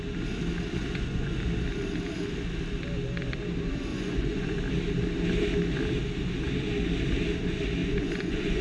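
Wind rushing over the camera microphone in paraglider flight: a loud, steady roar that sits mostly in the low range.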